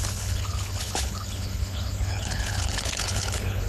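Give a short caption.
Light rustling and crackling as dry chicken manure and sandy soil are handled around a young orange tree.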